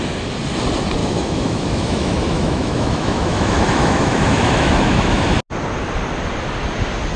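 Ocean surf breaking on a beach, with wind buffeting the microphone. The sound cuts out completely for a moment about five and a half seconds in.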